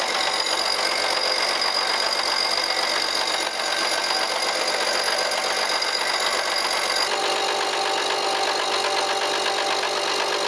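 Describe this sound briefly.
Face mill on a vertical milling machine cutting across the top of a rough cast iron straight edge casting: a steady, dense machining noise over the mill's running motor and spindle.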